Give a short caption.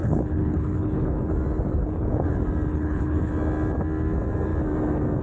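Kawasaki Ninja 250R's parallel-twin engine pulling the bike along, its pitch climbing and falling with throttle and stepping sharply at several gear changes. Wind rushes over the microphone underneath.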